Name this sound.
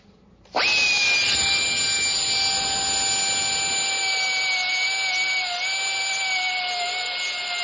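die grinder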